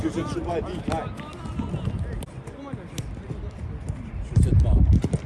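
Footballs being kicked in a passing drill on grass: scattered sharp knocks of boots striking the ball, amid players' voices. A low rumble about four and a half seconds in is the loudest moment.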